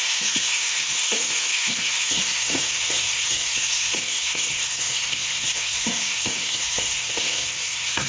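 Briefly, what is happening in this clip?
Marinated sliced onions sizzling and frying in hot oil in a pan as they are tipped in from a bowl.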